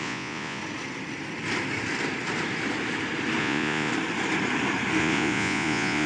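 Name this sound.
truck engine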